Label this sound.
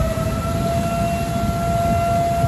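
siren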